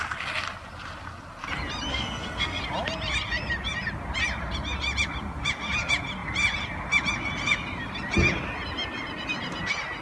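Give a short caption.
A flock of birds calling, many short calls overlapping without a break, over a steady low background noise, with a few dull knocks.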